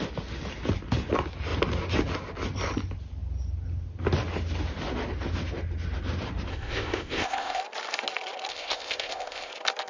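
Microfiber cloth rubbing and rustling against the inside of a box-leather handbag, in irregular soft scuffs and small clicks. A low background rumble stops abruptly about seven and a half seconds in.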